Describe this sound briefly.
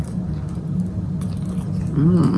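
A woman chewing a mouthful of toasted bacon, egg and cheese sandwich, with faint wet mouth clicks.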